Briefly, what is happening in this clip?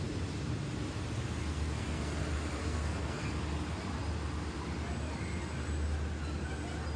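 Express passenger train hauled by a GEA-class diesel locomotive, its coaches rolling slowly past with a steady rumble as it pulls in to stop.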